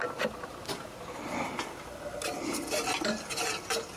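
A wooden woodpecker whirligig being handled: a sharp clatter right at the start, then faint rubbing and scattered light clicks and rattles. Near the end its propeller is turned by hand on its shaft, on bearings just locked in place.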